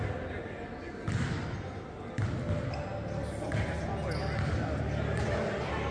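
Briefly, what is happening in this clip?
A basketball bouncing on a hardwood gym floor, several sharp bounces standing out.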